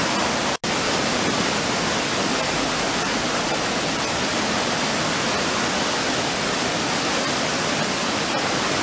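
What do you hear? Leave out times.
River water pouring over a low weir, a steady, even rushing of falling and churning water.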